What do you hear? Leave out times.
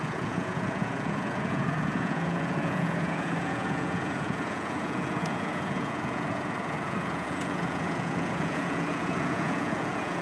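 Big diesel engines of a Cat 992K wheel loader and a Cat 777D haul truck running steadily.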